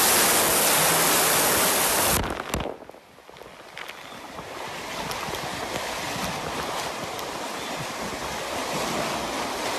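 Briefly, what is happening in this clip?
Water rushing under an inflatable tube as it slides down a water slide, with heavy wind buffeting on the microphone.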